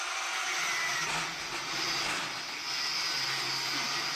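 Electric drill running steadily under load, drilling holes to fix a steel window grill into a brick wall.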